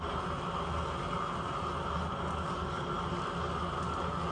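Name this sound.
blowtorch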